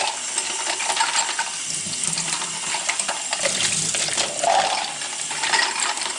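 Tap water running into a stainless steel sink while small metal espresso machine parts are rinsed under it, clinking against each other and the sink, washing off citric acid cleaner.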